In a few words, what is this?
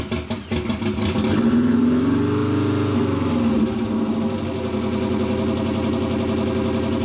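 car engine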